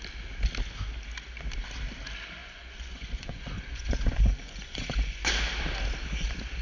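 Sled hockey sled gliding over the ice with a low rumble, while the picks on the player's sticks knock and scratch at the ice in a loose rhythm. A short hissing scrape of blades on ice comes about five seconds in.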